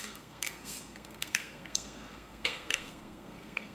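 Snow crab leg shells being cracked and pulled apart by hand: an irregular scatter of small sharp cracks and crackles, a dozen or so.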